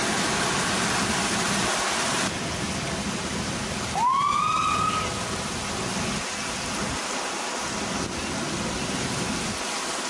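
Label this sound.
floodwater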